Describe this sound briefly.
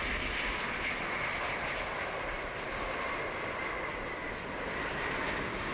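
Rolls-Royce Trent XWB jet engines of an Airbus A350-900 on its landing rollout.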